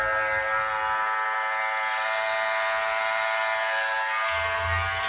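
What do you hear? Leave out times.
Cordless electric hair clipper switched on and running with a steady, quiet buzz.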